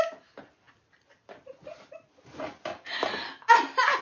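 A woman laughing heartily in breathy bursts, fading almost to nothing about a second in, then building up again and getting louder toward the end.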